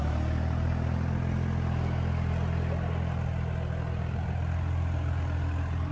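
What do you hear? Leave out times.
A farm tractor's diesel engine runs loud and steady under load as it pulls a trailer of logs through deep mud.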